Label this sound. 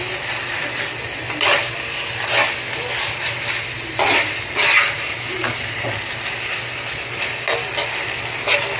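spatula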